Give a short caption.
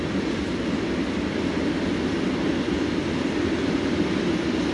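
Freight train of tank wagons rolling past: a steady rumble of steel wheels on the rails, slowly growing louder.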